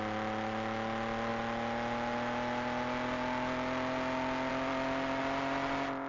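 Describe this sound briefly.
BMW E36 328is's 2.8-litre straight-six under hard acceleration on track, revs climbing steadily in long pulls.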